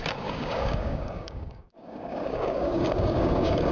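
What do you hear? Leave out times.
Skateboard wheels rolling on asphalt, a steady rumbling hiss, with a few sharp clacks of the board's tail and deck.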